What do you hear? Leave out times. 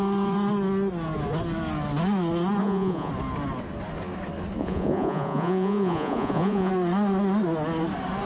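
A 125cc two-stroke motocross bike engine revving hard. The pitch rises and falls over and over as the throttle is worked, with a couple of longer spells held steady at high revs.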